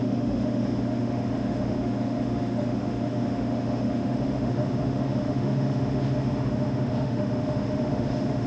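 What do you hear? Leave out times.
A steady low hum throughout.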